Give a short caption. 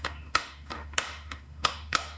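Metal fork mashing boiled cassava in a plastic bowl.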